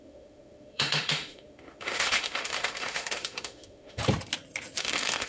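A plastic measuring spoon tapping against a cooking pot, with a plastic spice bag rustling, as chili powder is spooned into a pot of chili. A few sharp taps come about a second in, then a stretch of rustling, then more taps and a dull knock near the end.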